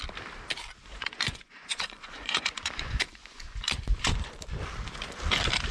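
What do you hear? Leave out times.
Ice axes swung into hard ice and crusty snow.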